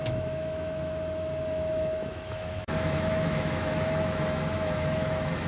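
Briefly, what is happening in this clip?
Snowblower attachment on a compact utility vehicle running and throwing snow: a steady high whine over a low engine drone.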